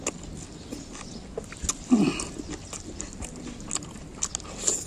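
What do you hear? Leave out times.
Close-up chewing and mouth sounds of a man eating chicken curry with his fingers: many small wet clicks and smacks as he chews.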